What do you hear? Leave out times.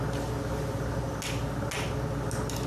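Dry spaghetti strands being handled by small hands, giving about five faint, sharp clicks over a low steady room hum.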